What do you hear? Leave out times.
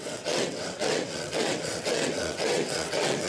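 A circle of men chanting Sufi dhikr together as a rhythmic, rasping breath from the chest (the 'imara' of a hadra), a steady sawing-like pulse.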